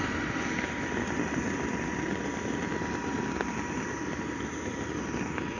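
Electric inflatable blower running steadily, a strong rush of air with a steady high whine, as it fills an inflatable movie screen.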